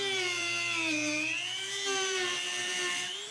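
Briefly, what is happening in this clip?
Dremel rotary tool with a small cut-off wheel cutting into a C7 Corvette's composite quarter panel: a high whine that sags and rises in pitch as the disc bites into the cut and frees up again.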